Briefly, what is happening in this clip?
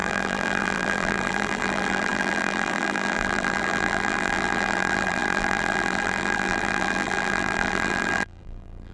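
Electric countertop blender motor running steadily as it purees cooked potato and leek soup.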